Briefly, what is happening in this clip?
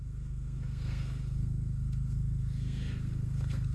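Remington 870 Express Magnum pump-action 12-gauge shotgun being loaded and handled.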